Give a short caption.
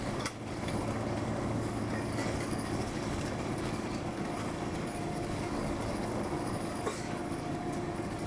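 1992 Nissan Diesel U-UA440LSN city bus heard from inside the cabin while driving.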